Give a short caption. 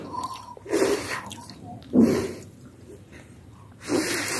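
A toddler chewing potato chips, heard as several short, irregular bursts of munching and breathy noise with quiet gaps between.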